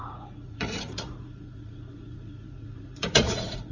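Kitchenware being handled: two light clicks about a second in and a louder clatter about three and a half seconds in, over a low steady hum.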